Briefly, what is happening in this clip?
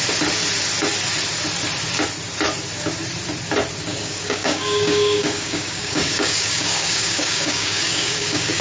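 Onion, capsicum and spiced tomato masala frying in a nonstick wok with a steady sizzle, stirred with a silicone spatula that scrapes and taps against the pan at irregular moments.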